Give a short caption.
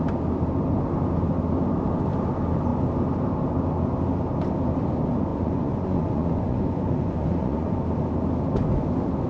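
Steady engine and tyre noise inside a car's cabin while driving at motorway speed.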